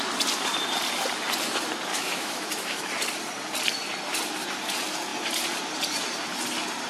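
Footsteps on a dirt path over a steady outdoor background noise.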